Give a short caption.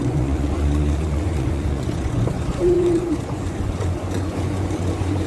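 Steady wind rush over the microphone with tyre rumble from a bicycle rolling along a paved path.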